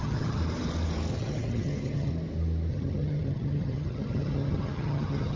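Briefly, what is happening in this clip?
State Railway of Thailand diesel railcar train passing close by.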